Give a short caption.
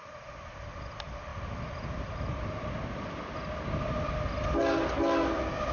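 A short stretch of road traffic at a crossing.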